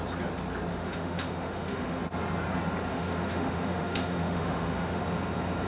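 A few faint, sharp clicks of a person chewing a mouthful of taco, over a steady low room hum.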